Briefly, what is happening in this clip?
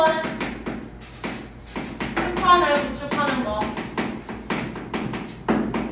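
Chalk writing on a chalkboard, a run of quick taps and clicks as the strokes go on, between stretches of a woman's speech.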